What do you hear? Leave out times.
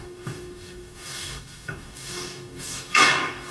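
A cloth is rubbed over a cast-aluminium engine casting. The part gives four sharp metallic clinks as it is handled.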